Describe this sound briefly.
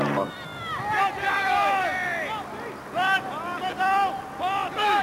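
Overlapping shouts and calls from football players and sideline spectators, with several long, drawn-out calls, as the offence lines up and runs a play.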